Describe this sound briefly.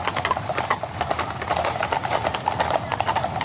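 Hooves of several carriage horses clip-clopping on an asphalt road as horse-drawn carriages pass one after another, a dense, unbroken clatter of hoofbeats.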